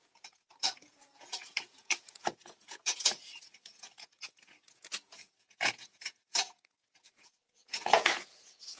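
Irregular clicks, taps and rubbing from a motor-start capacitor and its wires being handled and fitted against a flour-mill motor's metal housing, with a louder cluster of scrapes about eight seconds in.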